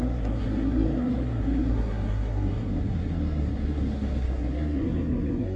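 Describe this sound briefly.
BMW R1250GS Adventure's boxer-twin engine running under way on a dirt trail, heard from on the bike, its pitch rising and falling with the throttle.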